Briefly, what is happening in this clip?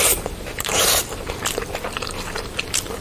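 Close-miked eating of chicken biryani and curried boiled eggs by hand.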